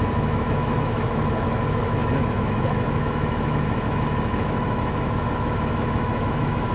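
An engine running steadily at idle, with an even low drone and a faint steady higher hum.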